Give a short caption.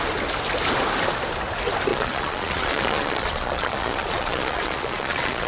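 Steady, soft rushing of flowing water, like a stream, swelling gently now and then.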